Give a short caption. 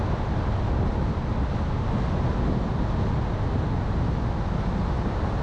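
A car driving at a steady pace: an even low rumble of tyres on the road and engine, with wind noise over it.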